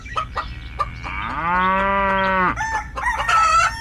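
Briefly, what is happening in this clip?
Chicken calls laid over the scene.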